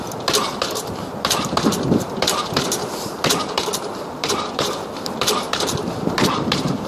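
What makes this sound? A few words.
punching bag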